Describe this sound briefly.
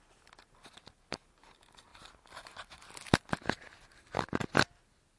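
Handling noise: irregular clicks, rustles and knocks that grow busier.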